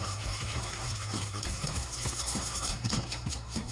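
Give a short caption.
A wire whisk stirring a runny cocoa and cream mixture in a stainless steel saucepan, with quick irregular scraping and clinking of the wires against the pot, over a steady low hum.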